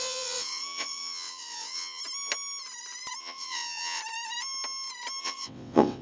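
Dremel rotary tool grinding wood, its high motor whine wavering up and down in pitch as the bit works the joint. The whine cuts off near the end, followed by a single sharp knock.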